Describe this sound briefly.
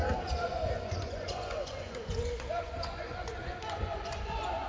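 Basketballs bouncing on a hardwood court during a team practice drill, with shouted voices and echo from the large arena.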